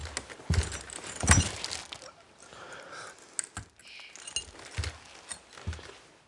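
Slow, heavy boot footsteps on a floor, with tactical gear jangling and clinking between the steps.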